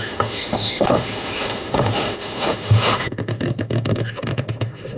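A few sharp knocks about a second apart as a steel ruler and tools are handled on a wooden workbench. Then a utility knife blade scrapes along a steel rule as it cuts through thick veg-tan leather, a quick run of small scratchy clicks.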